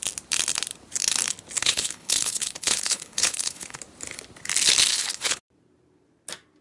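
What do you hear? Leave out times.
Hands squeezing and poking slime and clay, making a series of crackling, clicking and popping sounds.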